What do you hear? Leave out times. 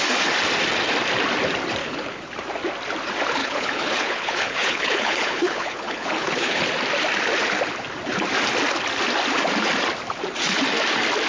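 Bow wave of the schooner STS Malcolm Miller, heard from the lee quarter as she sails in a light wind.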